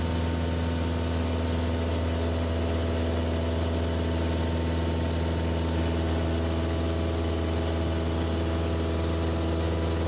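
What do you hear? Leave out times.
Cessna's single-engine piston engine and propeller running at steady power in flight, heard inside the cockpit: a deep, even drone with a hiss of airflow over it.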